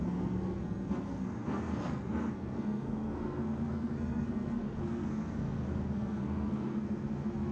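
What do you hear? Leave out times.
An SK Light modified race car's engine, heard onboard, running steadily at low speed under a caution. Its pitch rises and falls gently as the throttle is eased on and off.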